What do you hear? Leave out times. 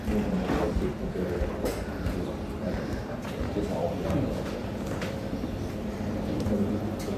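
Voices of people talking in the background, not close to the microphone, with a few short knocks, likely footsteps and handling on a wooden floor.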